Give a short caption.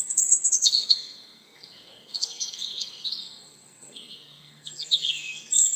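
Small birds singing.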